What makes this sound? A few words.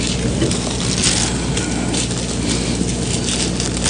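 book pages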